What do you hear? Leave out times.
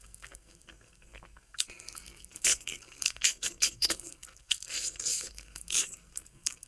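Close-miked eating by hand: chewing mouthfuls of rice and curried chicken, with wet mouth clicks and smacks and bursts of crunchy, squishy food noise, over a steady low hum.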